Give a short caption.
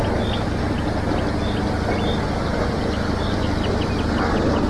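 River cruise ship's engines droning as it passes, a steady low even hum. A small bird chirps repeatedly above it.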